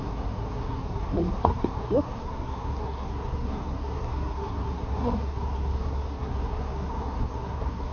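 Honey bees humming steadily around an open hive being inspected, with a couple of brief, sharper noises about one and a half seconds in.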